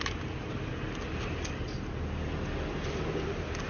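Steady low background rumble with a few light clicks.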